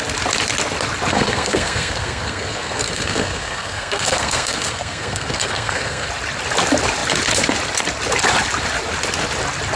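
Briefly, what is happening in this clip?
Stream water running and gurgling through a small beaver dam swollen by rain, with frequent sharp splashes and knocks, irregular and some much louder than others, from sticks and mud being raked out of the dam.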